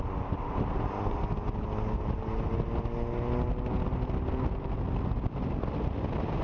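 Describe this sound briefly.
Wind rushing over the microphone of a camera mounted on the outside of a 2015 VW GTI at track speed, with tyre and road noise.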